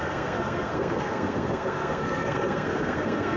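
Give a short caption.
Off-road SUV driving slowly along a rough dirt forest track: engine running under the crunch of tyres on dirt, with frequent short knocks and jolts from the bumpy ground, and wind on the microphone.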